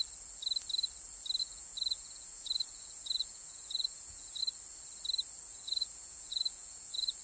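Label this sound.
cricket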